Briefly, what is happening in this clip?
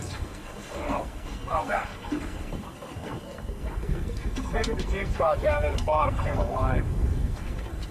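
Indistinct voices talking and calling out, over a low rumble of wind on the microphone.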